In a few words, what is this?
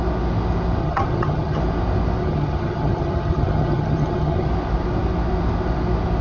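room tone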